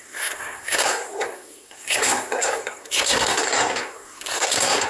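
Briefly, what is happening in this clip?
A hard object scraping and clicking against a stone in a string of short, irregular bursts.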